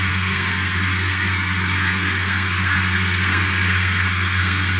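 Steady low electrical hum with an even background hiss: room tone.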